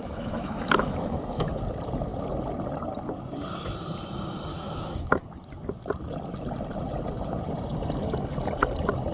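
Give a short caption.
Underwater sound through a camera housing: a steady low rumble of water.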